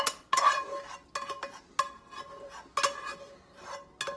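A spatula scraping and knocking the meat mixture out of a nonstick frying pan into a slow cooker. There are repeated sharp strokes, each leaving the pan ringing briefly.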